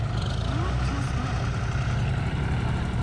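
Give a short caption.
John Deere tractor's diesel engine running, getting steadily louder.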